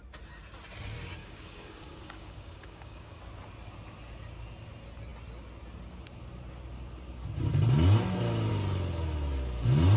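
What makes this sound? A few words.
car engine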